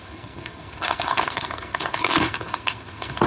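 Plastic foil blind-bag packaging crinkling faintly as it is handled, after a second or so of near quiet, with a louder rustle a little under two and a half seconds in and a short sharp crinkle near the end.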